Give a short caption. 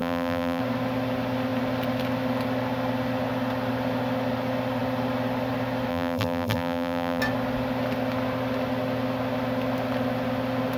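Steady hum of a kitchen exhaust fan running, with a constant low drone and even hiss, and a few faint clicks scattered through.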